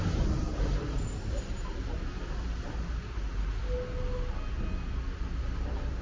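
Traffic on a wet city street: a steady low rumble of vehicle engines, with a garbage truck standing close by in the road. A brief squeal sounds about three and a half seconds in.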